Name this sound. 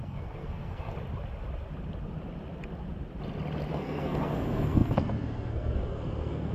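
boat engine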